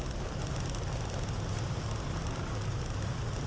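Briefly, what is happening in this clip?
Steady rumble of a vehicle driving through heavy rain, with the hiss of rain and water on the road over it.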